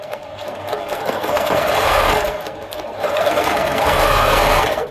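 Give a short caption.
Pfaff electric sewing machine stitching a seam: a brief burst.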